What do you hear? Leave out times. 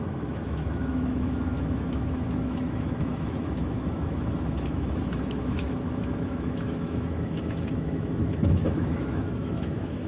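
Diesel truck engine running at low speed, heard from inside the cab as the truck is manoeuvred slowly to park.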